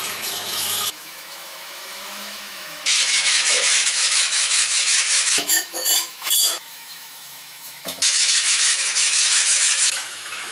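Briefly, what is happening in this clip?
Hand scrubbing of a rusty steel cleaver blade lying on a tile floor: fast rasping back-and-forth strokes in several short bursts, broken off abruptly between clips.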